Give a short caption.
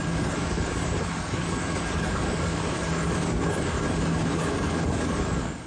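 Outboard motor pushing a boat at speed, a steady engine hum under the rush of wind and wake water. Wind buffets the microphone.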